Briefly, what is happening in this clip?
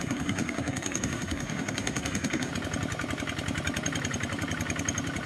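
Small single-cylinder diesel engines of two power tillers running steadily under load as they drag leveling boards through a flooded rice paddy, a fast, even chugging.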